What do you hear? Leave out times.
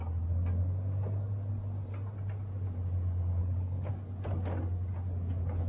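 Diesel engine of a John Deere tracked knuckleboom log loader running under hydraulic load as the boom swings and the grapple works, its drone shifting up and down in pitch.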